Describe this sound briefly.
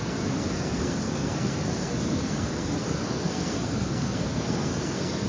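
Steady rush of river water pouring over a low dam's spillway: an even, unbroken noise that holds the same level throughout.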